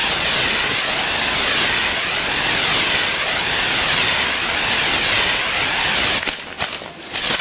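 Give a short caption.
Heart-shaped lancework fireworks set piece burning with a loud, steady, dense hiss.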